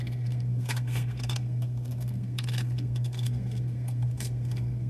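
Small scissors snipping slowly around a circle in a sheet of cellophane: a run of irregular, soft snips and crackles. A steady low electrical hum sits underneath.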